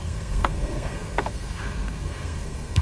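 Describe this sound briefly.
Computer keyboard keystrokes: a handful of separate, unevenly spaced clicks as a command is typed, over a low steady hum.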